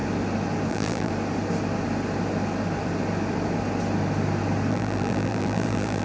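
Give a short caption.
Newmed Kronos S benchtop steam autoclave running a sterilisation cycle with a steady mechanical hum.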